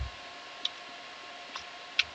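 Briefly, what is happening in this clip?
A few computer keyboard keys clicking at irregular intervals, some in quick pairs, quiet throughout.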